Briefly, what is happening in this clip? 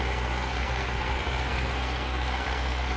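Zetor 7340 Turbo tractor's four-cylinder turbocharged diesel engine running steadily at a constant pitch while pulling a plough.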